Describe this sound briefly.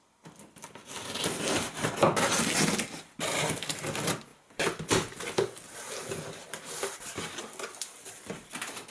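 Cardboard box and polystyrene foam packing being handled and pulled apart: irregular scraping, rustling and knocks in bursts.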